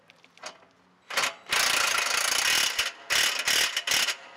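Impact wrench hammering in bursts, tightening a bolt on a coilover strut: a short burst, a long one of over a second, then three short bursts near the end.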